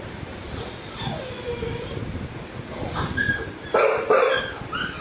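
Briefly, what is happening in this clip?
Puppy crying played over a TV.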